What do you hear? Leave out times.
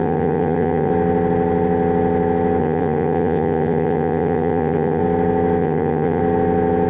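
Powered parachute's engine and pusher propeller running steadily in cruise flight: one unchanging drone with no rise or fall in pitch.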